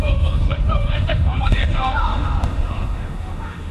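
Several people's voices calling out on a football pitch, distant and indistinct, over a steady low rumble.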